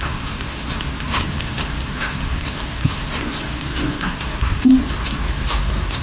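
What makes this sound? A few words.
clock escapement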